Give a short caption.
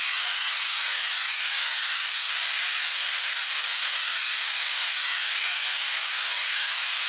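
Park fountain's water jet spraying up and falling back into its pond: a steady, even hiss of splashing water with almost no low rumble.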